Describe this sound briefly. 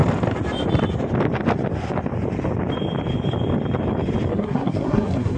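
Steady road-traffic noise with wind on the microphone, broken by about five short, high-pitched horn toots.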